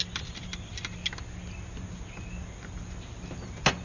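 Light clicks and taps of a screwdriver working a mounting screw on an outboard's primer solenoid: a scatter of small clicks in the first second and a half, then one sharper click near the end.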